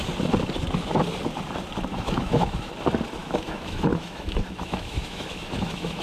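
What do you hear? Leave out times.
Mountain bike riding fast down a rough trail: frequent irregular knocks and rattles as the bike hits bumps, over a steady rushing noise.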